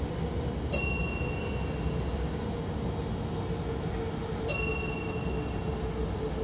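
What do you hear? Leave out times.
Stadler GTW diesel-electric train running along the track, heard from inside the driver's cab: a steady low rumble.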